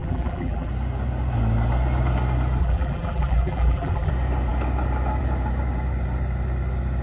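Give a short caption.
Diesel engines of a small Komatsu crawler bulldozer and a dump truck running as they work, a steady low drone.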